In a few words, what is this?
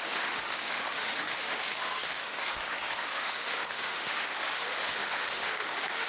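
applause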